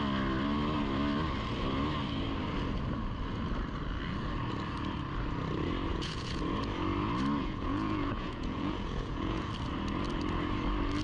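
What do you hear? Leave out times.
Dirt bike engine heard from on board the rider's own bike at race pace. The engine's pitch rises and falls as the throttle is worked over rutted dirt track.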